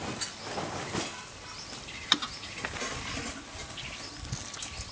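Bajjis deep-frying in hot oil in an iron kadai, the oil sizzling steadily, with a few sharp clicks of the metal slotted spoon knocking against the pan as they are turned.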